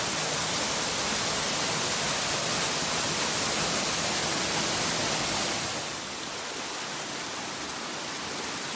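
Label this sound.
stream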